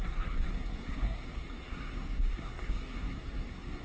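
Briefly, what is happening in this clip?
Wind buffeting a body-worn camera's microphone as the wearer walks a dirt forest track, with footfalls and gear rustling.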